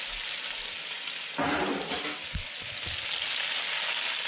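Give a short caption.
Chicken pieces sizzling as they fry in a pot, with a spoon knocking and scraping against the pot as they are stirred.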